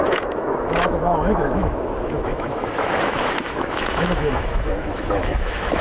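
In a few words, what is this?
gunshot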